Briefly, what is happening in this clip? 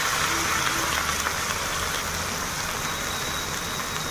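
Shredded vegetables and freshly poured soy sauce sizzling in a hot iron kadai.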